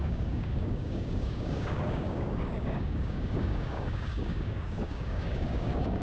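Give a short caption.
Strong wind buffeting the microphone while skiing downhill, a steady heavy rush. Skis hiss and scrape over the snow.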